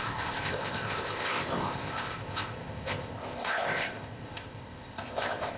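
Iron rod clanking and scraping against large metal biryani pots and lids on a charcoal fire, a few separate clanks with one louder ringing clank about three and a half seconds in.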